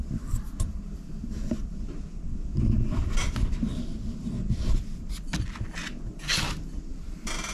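Low steady background rumble with intermittent soft rustling and a few light knocks.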